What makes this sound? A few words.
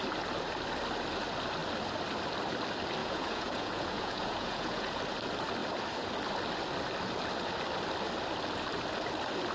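stream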